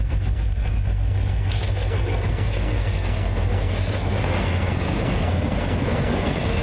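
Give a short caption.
Diesel locomotive hauling a two-car passenger train, its deep engine rumble growing louder as it approaches.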